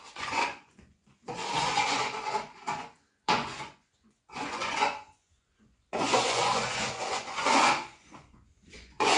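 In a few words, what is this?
plastering trowel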